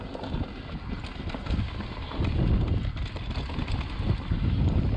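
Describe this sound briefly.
Mountain bike descending a dirt singletrack: the tyres rumble over the trail while the bike knocks and rattles over roots and stones in a rapid, uneven run of clatters.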